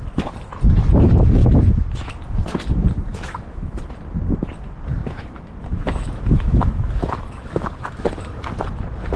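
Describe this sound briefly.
Footsteps on a rocky dirt trail, an irregular run of small knocks and scuffs as the camera is carried along.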